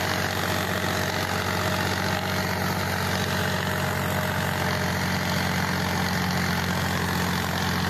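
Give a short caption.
Indo Farm tractor's diesel engine running steadily as it pulls a disc harrow through tilled soil, at an even note throughout.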